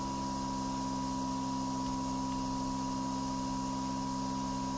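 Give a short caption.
Electric blade motor of a DIY robot mower unit spinning the cutting knife at a set 4000 rpm. It gives a steady whir made of several even tones that hold one pitch, having just finished spinning up to speed.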